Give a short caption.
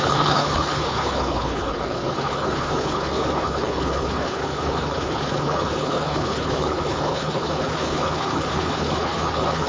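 Off-road vehicle's engine running at low revs while climbing a dirt trail, its note shifting up and down with the throttle.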